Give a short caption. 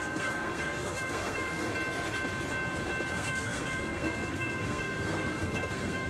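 Freight train cars rolling past, wheels clacking over rail joints with an even rhythm, and several steady high ringing tones over the rumble.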